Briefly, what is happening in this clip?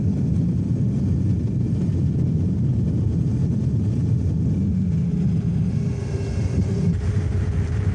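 Wind noise on the microphone and fat tyres running on wet pavement as the Engwe Engine Pro folding e-bike goes downhill at about 45 km/h, with a steady whine from its hub motor.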